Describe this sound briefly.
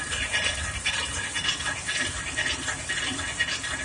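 Rapier loom running at weaving speed: a steady, rapid mechanical clatter of repeated strokes.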